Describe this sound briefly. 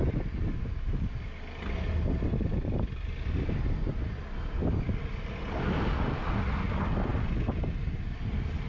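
Dacia Duster driving slowly on a dirt track: close to the front wheel, the tyres crunch and crackle over earth and loose stones above a low rumble.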